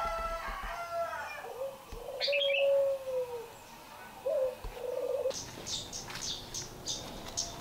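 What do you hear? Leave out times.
Birds chirping and calling.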